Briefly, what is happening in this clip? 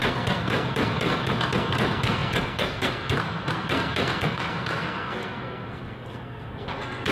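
A mallet rapidly tapping the edge of a metal aircraft fin skin panel against a hand-held dolly, shaping the skin by hand.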